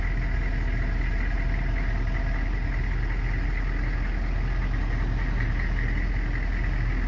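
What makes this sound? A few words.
diesel engine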